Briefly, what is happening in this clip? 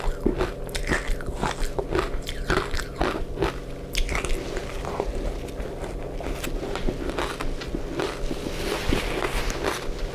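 A person biting into and chewing powdery ice mixed with matcha powder.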